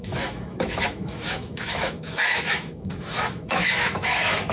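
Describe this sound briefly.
Wooden spoon stirring and scraping dry white and brown sugar around a skillet.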